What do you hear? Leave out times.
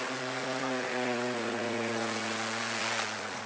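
Propeller aerobatic plane's engine droning.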